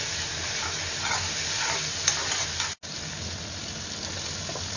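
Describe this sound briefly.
A flat metal spatula stirs and scrapes around a wok as sliced bitter gourd and potato fry in sizzling oil with onions and spices, with many short scrapes over a steady sizzle.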